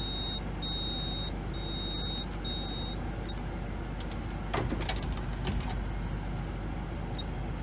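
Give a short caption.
Hyundai Robex 235 LCR-9 tracked excavator's diesel engine running, heard from inside the cab, with the hydraulics working as the bucket is moved.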